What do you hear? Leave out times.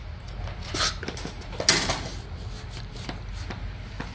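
Great Pyrenees puppies play-wrestling on a hardwood floor: small scuffles, claw taps and fur rustles, over a steady low hum.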